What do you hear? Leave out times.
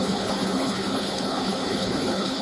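A wood lathe runs with its steady hum while a turning gouge shaves a green hazel spindle, giving a hissing cutting noise that comes and goes.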